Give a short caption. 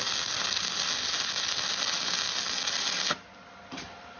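Arc welding on steel.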